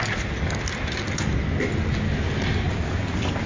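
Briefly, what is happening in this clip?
Clicks and clinks of a glass entrance door's metal handle and latch as it is opened and walked through.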